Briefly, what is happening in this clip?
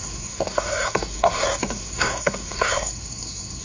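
A knife slicing roasted peppers into strips on a wooden cutting board.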